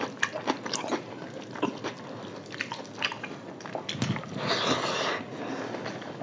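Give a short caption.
Two people eating fried rice and chilli chicken with their hands: close-up chewing and mouth sounds, with many sharp irregular clicks.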